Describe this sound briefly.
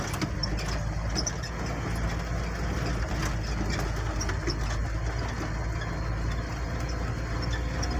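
Truck engine running steadily while driving over a rough, stony dirt track, heard from inside the cab, with frequent knocks and rattles from the jolting ride.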